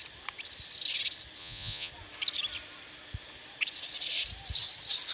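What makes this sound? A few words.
monkey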